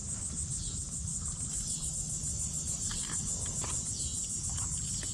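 Insects trilling in a steady high, rapidly pulsing chorus, with a fainter falling call repeating about once a second and a few faint clicks in the second half.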